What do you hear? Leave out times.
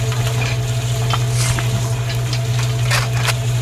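Small electric motor driving a miniature vibrating sand sieve, humming steadily, with a grainy hiss of sand running over the screen and scattered light clicks and scrapes of sand and a tiny shovel.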